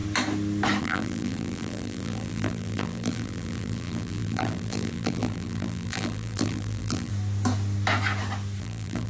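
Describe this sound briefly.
Wooden spatula stir-frying sliced bitter melon in a metal wok, its strokes scraping and clicking against the pan at an irregular pace over a light sizzle of frying.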